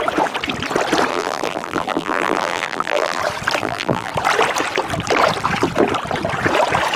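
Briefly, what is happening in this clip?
Water lapping and splashing against a plastic kayak hull as it moves through the water, picked up close by a camera mounted on the bow.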